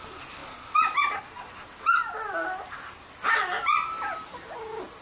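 Four-week-old Yorkshire terrier puppies yipping and whimpering: short, high-pitched yips in small clusters, the loudest about two seconds in, some trailing off in falling whines.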